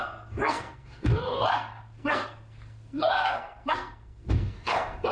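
Short, bark-like vocal yelps repeated every half second to a second, with a couple of dull thumps on the floor.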